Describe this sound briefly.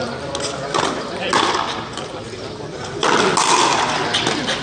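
Frontenis rally.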